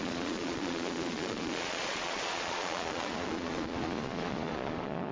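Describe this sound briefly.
Jet-powered drag car's turbine engine running on the starting line with a steady drone.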